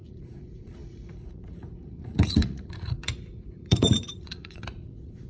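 Metal knocks and clinks as the steel vise nut is worked down and off the end of the lead screw. Two sharp knocks come about two seconds in, then a few lighter clicks, then a quick cluster of knocks with a brief metallic ring about three and a half seconds in.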